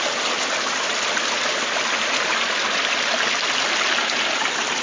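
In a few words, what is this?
stream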